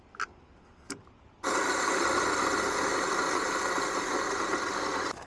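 Built-in burr grinder of a Gemilai espresso machine grinding coffee beans into a handheld portafilter. Two light clicks come first, then the motor runs steadily for almost four seconds and cuts off suddenly.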